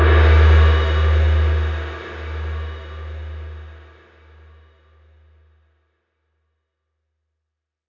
Sound effects > Other
Versus Gong
Thus begins the dramatic showdown. Made with FL Studio.
cinematic, cymbal, fight